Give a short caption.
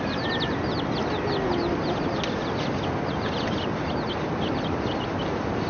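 A hen calling.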